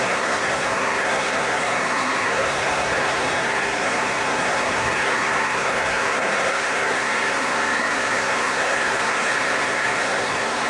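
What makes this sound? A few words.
hair dryer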